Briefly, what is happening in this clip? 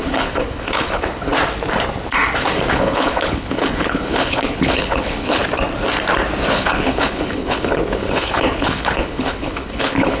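Close-miked eating: wet chewing and biting of roast chicken and lettuce wraps, with many irregular crisp clicks and crunches.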